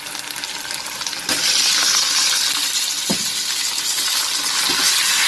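Raw chicken cubes tipped into hot oil with fried onions. The sizzle jumps sharply louder about one and a half seconds in and then hisses steadily, with a couple of faint knocks near the end.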